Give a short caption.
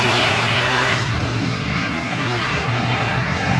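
A pack of four-cylinder enduro race cars running hard around a dirt oval. Several engine notes overlap and rise and fall in pitch as the cars accelerate and pass.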